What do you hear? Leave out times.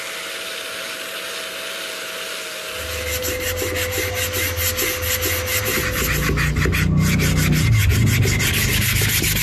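Small angle grinder with a sanding pad running steadily with a thin whine as it sands a wooden axe handle.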